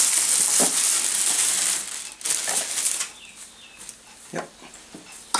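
A clear plastic wrapping bag rustling and crinkling as it is pulled off a vacuum cleaner's body, loud for about the first two seconds, then a few softer crackles and light knocks as the handling eases.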